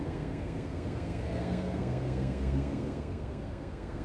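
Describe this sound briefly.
A vehicle running with a steady low rumble.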